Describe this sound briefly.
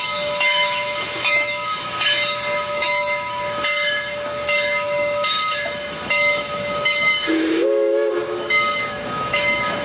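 Steam locomotive 4501 passing with a string of passenger cars.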